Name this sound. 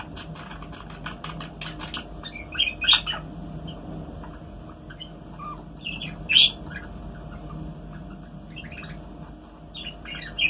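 canary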